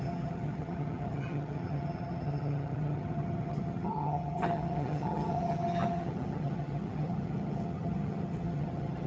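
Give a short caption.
Interior of an MTR M-train subway car running and pulling into a station: a steady rumble of wheels and traction motors.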